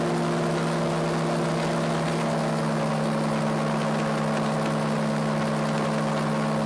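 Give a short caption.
RAF 2000 gyroplane's engine and pusher propeller running steadily in flight.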